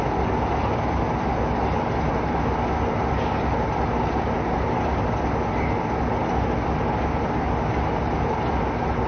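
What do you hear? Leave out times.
Class 33 diesel-electric locomotive's Sulzer eight-cylinder engine idling steadily while standing at the platform.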